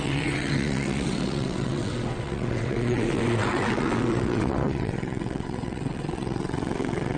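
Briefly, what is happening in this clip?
Motorcycles and other road vehicles passing by, engine noise swelling and fading as each goes past.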